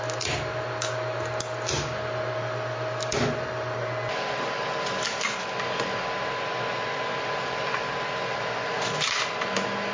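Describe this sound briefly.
FDM 3D printer running, its fans giving a steady whirring hiss with a steady hum of tones. Sharp plastic clicks come a dozen or so times as printed parts are handled and picked off the print bed.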